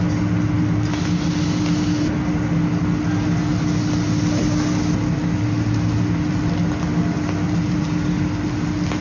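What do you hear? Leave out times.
Seafood sizzling on a steel teppanyaki griddle, with a metal spatula and cleaver clicking and scraping on the plate now and then. A steady mechanical hum runs underneath.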